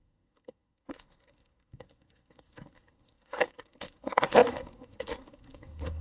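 Foil wrapper of an Upper Deck hockey card pack crinkling and tearing as it is ripped open by hand, with a few light clicks first and the loudest crackling about three and a half seconds in.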